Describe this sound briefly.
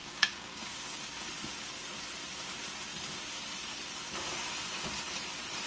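Chicken wings frying with a steady sizzling hiss.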